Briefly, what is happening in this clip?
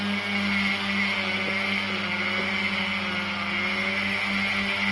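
Flexible-shaft rotary tool running steadily with a small polishing wheel working the silver inlay of a wooden cane handle: a constant low hum under a steady high whine.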